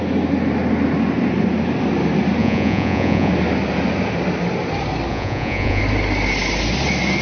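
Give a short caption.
Heavy container-hauling trucks passing close by on a gravel road, their diesel engines running with a deep rumble.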